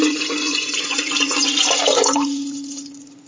I recorded different types of pouring sounds for a project. This one was too metallic for my purposes.